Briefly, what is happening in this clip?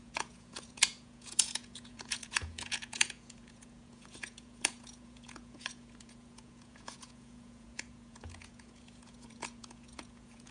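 Irregular clicks, taps and short scrapes of fingers and plastic and metal parts on a Minolta 7000 AF 35mm SLR's open film compartment as a film cartridge is loaded.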